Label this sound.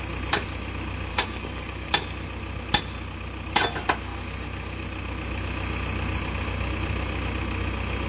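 backhoe loader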